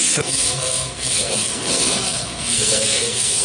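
Rhythmic rubbing strokes, about three a second, from hand work on a plaster false ceiling, heard as a steady high hiss that rises and falls with each stroke.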